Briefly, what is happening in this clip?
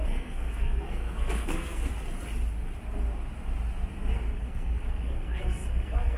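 A large container ship passing close by.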